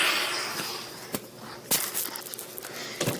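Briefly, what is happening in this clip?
Handling noise from a hand-held camera.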